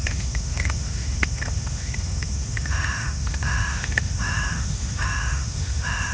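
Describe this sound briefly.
Raccoon dog cubs eating dry food pellets, with many small crunches and clicks.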